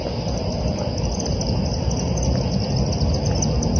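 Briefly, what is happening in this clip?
Outdoor ambience dominated by a steady high chirring of insects, typical of crickets.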